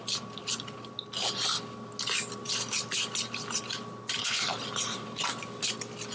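Metal spoon stirring oatmeal and water in a cardboard instant-oatmeal cup: a faint run of short, irregular scraping strokes against the cup, a few a second.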